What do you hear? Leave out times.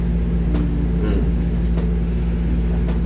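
Steady low hum of a room air conditioner running, with a few faint ticks over it.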